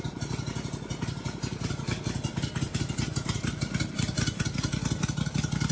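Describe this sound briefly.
Honda GX620 20 hp V-twin engine running, exhausting through a short steel-tube muffler.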